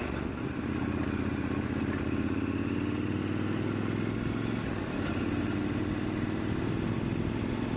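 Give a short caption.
Triumph Scrambler 1200 XC's 1200 cc parallel-twin engine under way, its pitch repeatedly rising with throttle and dropping back as the bike accelerates and eases off.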